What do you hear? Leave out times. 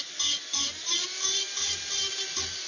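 Foredom flex-shaft rotary tool with a Saburrtooth carbide burr grinding catalpa wood. Its motor whine dips and recovers in pitch as the burr bites.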